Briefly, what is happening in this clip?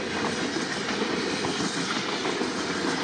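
Freight train of centerbeam flatcars loaded with lumber rolling steadily past close by, with frequent wheel clicks throughout.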